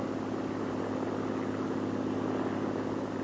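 Convair XFY-1 Pogo's Allison YT40 turboprop engine and contra-rotating propellers running with a steady drone in flight.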